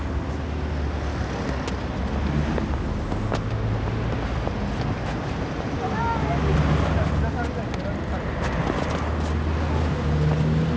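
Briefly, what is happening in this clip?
City traffic noise: a steady wash of road noise with a low, uneven rumble.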